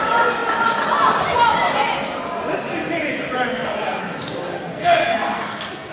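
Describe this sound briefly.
Crowd voices and chatter echoing around a gymnasium between volleyball rallies.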